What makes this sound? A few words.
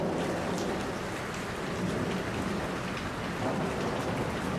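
rain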